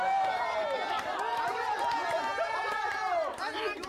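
A small group of people cheering and shouting together, many voices overlapping.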